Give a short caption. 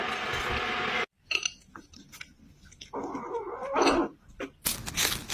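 Cats eating, in a few short clips.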